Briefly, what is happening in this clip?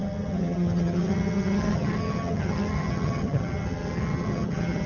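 TM K9C 125cc two-stroke shifter-kart engine running at high revs, heard from onboard the kart.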